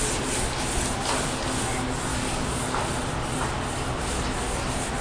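Marker pen writing on a whiteboard: faint, repeated scratchy strokes, over a low steady hum.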